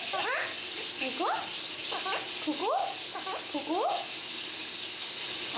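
Alexandrine parakeet making a run of short rising chirps, about seven in the first four seconds, each sweeping quickly upward in pitch.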